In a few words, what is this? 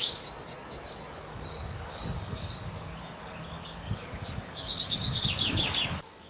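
songbird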